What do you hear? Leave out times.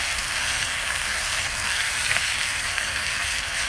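Crawfish deep-frying in rendered raccoon fat.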